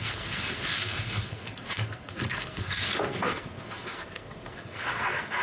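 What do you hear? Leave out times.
Sheets of patterned paper and cardstock rubbing and rustling in irregular bursts as they are handled, slid and pressed down, with a few small taps.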